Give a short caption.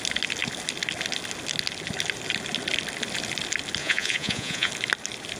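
Underwater sound on a coral reef: a steady crackle of many small sharp clicks and pops over a water hiss.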